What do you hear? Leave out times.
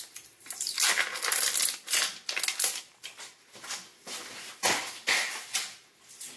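Irregular rustling, crinkling and clattering of food packaging and kitchen items being handled, in bursts of varying length.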